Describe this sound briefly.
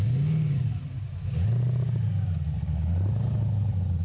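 Supercharged V8 of a Holden VK Commodore with a bonnet-mounted blower, revved hard again and again while standing.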